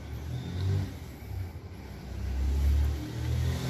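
A low rumble, like a motor vehicle going by, that swells about a second in and again, louder, around the third second.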